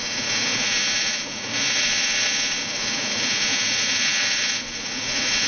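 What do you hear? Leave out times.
Lincoln Square Wave TIG 200 AC TIG arc buzzing steadily on an aluminum boat hull, building up filler metal over a crack. The buzz drops briefly a few times as the arc is eased off and brought back.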